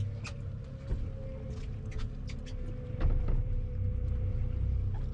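Boat engine running steadily, a low rumble with a steady whine over it, and a few sharp clicks, the loudest about three seconds in.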